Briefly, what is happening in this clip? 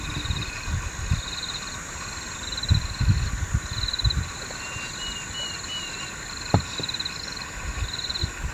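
A chorus of frogs calling from the reedy water's edge.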